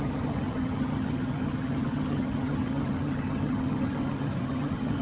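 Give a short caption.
Airboat engine and propeller running steadily at cruising speed, a constant drone with a strong even hum that does not change.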